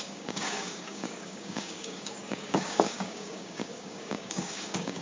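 A hand kneading flour and yogurt into dough in a stainless-steel bowl: faint soft squishing with small, irregular clicks.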